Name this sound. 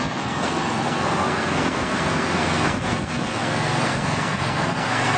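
engine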